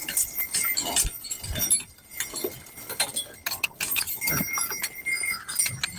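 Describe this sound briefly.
Harness on a pair of small driving horses jingling and clinking steadily as they walk, with irregular dull thuds of hooves.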